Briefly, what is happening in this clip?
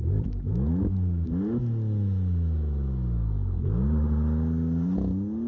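Maserati MC20's twin-turbo V6 revving repeatedly, its pitch sweeping up and down.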